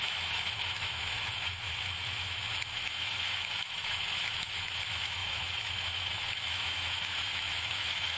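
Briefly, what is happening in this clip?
2014 Ford Focus ST's turbocharged 2.0-litre four-cylinder under way on a wet race track, heard from inside the cabin: steady engine drone with a constant hiss of tyres on the wet surface.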